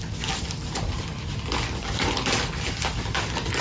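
Paper envelope being opened and folded paper ballots pulled out and unfolded, heard as soft, irregular rustles and crinkles.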